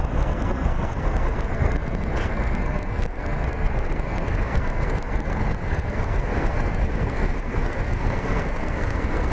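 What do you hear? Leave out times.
Steady, loud roar of Niagara's Horseshoe Falls, with water still pouring over an ice-crusted brink.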